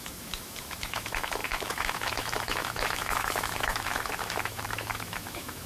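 Applause from a small crowd, with individual hand claps audible. It starts about half a second in, is densest in the middle and thins out toward the end.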